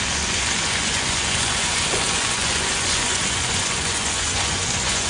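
Bacon strips frying in a skillet, giving a steady, even, high sizzling hiss as the fat renders.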